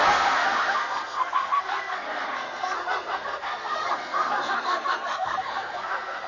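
Canned laughter: many people snickering and chuckling at once, starting abruptly and cutting off suddenly near the end.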